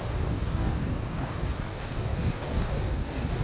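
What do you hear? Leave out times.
Wind buffeting the microphone in uneven gusts, with surf washing on a shingle shore underneath.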